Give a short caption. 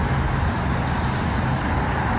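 Steady outdoor background noise with a low rumble.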